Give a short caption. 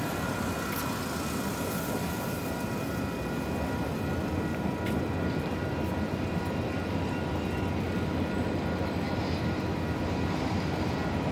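Freight train cars rolling steadily past over a grade crossing.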